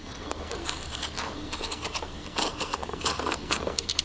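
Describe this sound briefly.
Small craft knife blade cutting and scraping along the edge of a carbon fiber skate shell, trimming the lining flush.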